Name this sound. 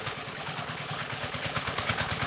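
motor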